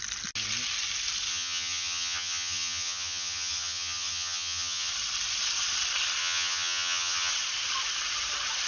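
Chopped onions and carrots frying in bacon fat in a cast-iron skillet: a steady sizzle that drops out for an instant about half a second in. Near the end they are stirred with a wooden spoon.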